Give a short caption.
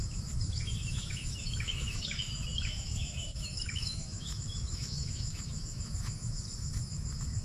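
A steady, high-pitched chorus of insects trilling, cricket-like, with scattered bird chirps now and then over a low rumble.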